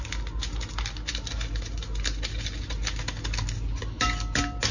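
Paper sachet of baking powder crinkling and being tapped as the powder is shaken out into a bowl: a run of small, rapid clicks and rustles, with two sharper clicks near the end.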